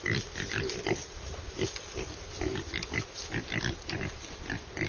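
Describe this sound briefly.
Piglets grunting, a rapid, irregular string of short grunts mixed with brief high squeaks.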